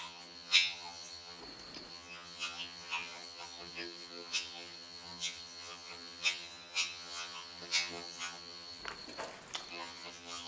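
Close-miked chewing of thick-skinned pork: wet mouth clicks and smacks at irregular intervals, about one or two a second, with a faint steady high-pitched whine behind.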